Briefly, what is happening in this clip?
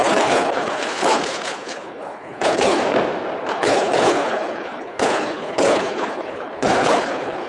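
Fireworks going off without a break: rockets bursting among many other bangs and crackles.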